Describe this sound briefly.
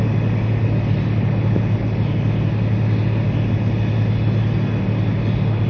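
Steady, unchanging low hum, like an engine or machine running out of sight.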